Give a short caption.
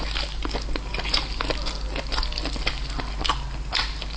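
Close-miked eating sounds: a person slurping and chewing saucy wide flat noodles, with a dense, irregular run of wet mouth clicks and smacks.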